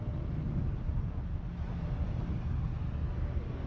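Passenger ferry under way: the steady rumble of its engines and churning wake, with wind buffeting the microphone.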